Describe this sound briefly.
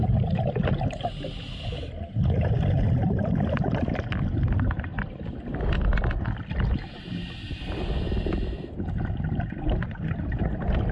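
Scuba regulator breathing heard underwater.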